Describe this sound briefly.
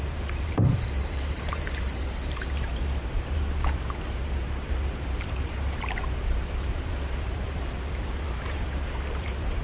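Kayak being paddled on calm water, heard from a camera on its bow.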